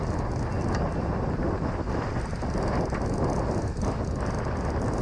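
Wind buffeting an action camera's microphone over open sea: a steady low rumble with a hiss above it.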